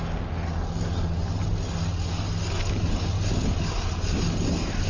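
Street traffic: a steady low engine hum with road noise, growing a little louder about three seconds in.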